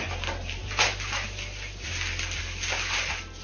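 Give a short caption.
Plastic bubble wrap crinkling and crackling unevenly as it is slit with a knife and pulled off a cardboard box by hand, over a steady low hum.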